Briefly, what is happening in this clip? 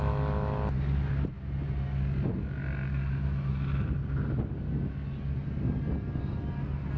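Classic racing motorcycle passing close at speed.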